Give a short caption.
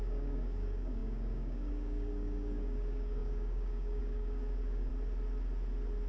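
CO2 laser cutter running a cutting job.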